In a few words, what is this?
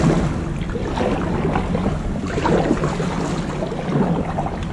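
kayak paddle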